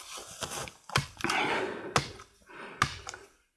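Axe blows on wood: a few sharp knocks about a second apart, with rustling in between, as a board is worked into a stake.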